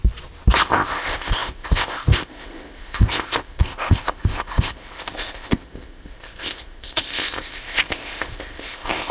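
Sheets of paper and book pages being handled and slid across a cutting mat: rustling and scraping, with a string of light taps and knocks.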